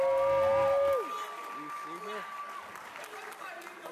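Audience cheering: a loud, long held "woo!" that stops about a second in, overlapped by a second, higher-pitched held whoop lasting nearly three seconds, over applause.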